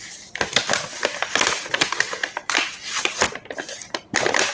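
Small paper cut-outs being picked through and shuffled by hand: irregular crisp crinkling and rustling with light clicks, a little louder about one and a half seconds in and near the end.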